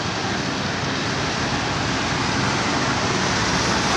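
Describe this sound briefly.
Road traffic on rain-wet asphalt.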